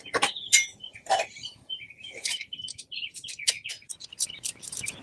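Songbirds chirping, mixed with sharp metallic clicks and clinks as bolts are started on a driveshaft yoke by hand. Near the end comes a quick run of clicks.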